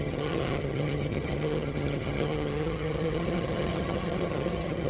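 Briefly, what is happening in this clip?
Off-road race car's engine heard from on board while racing across desert terrain, running hard with its pitch rising and falling as the throttle is worked, over constant rushing noise.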